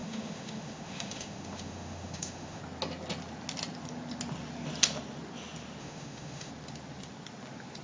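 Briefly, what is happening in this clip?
Plastic Transformers Bumblebee action figure being folded by hand: scattered small clicks and snaps of its jointed plastic parts.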